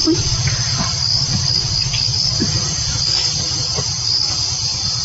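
Insects chirping in a steady, high, pulsing trill over a faint low hum, with a few light clicks.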